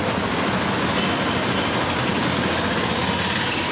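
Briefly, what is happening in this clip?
Steady traffic-like background noise with a few short, high toots.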